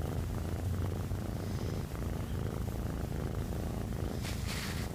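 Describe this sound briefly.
Kitten purring steadily, a soft low rumble.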